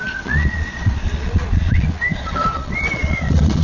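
Birds calling outdoors: several short, clear whistled notes that step between a few pitches, over a gusty low rumble of wind on the phone's microphone.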